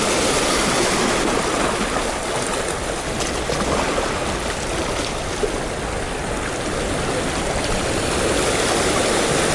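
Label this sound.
waves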